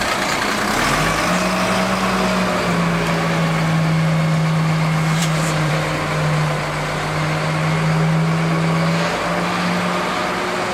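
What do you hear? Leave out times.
Diesel engines of Volvo Xpeditor rear-loader garbage trucks running.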